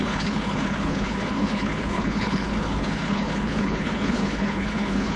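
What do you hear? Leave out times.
John Deere 3038E compact tractor's three-cylinder diesel engine running at a steady speed, with no revving up or down.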